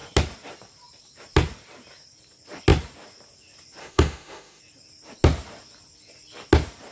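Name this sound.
kick bag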